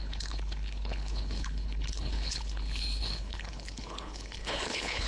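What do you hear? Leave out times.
Close-up eating sounds of meat on the bone.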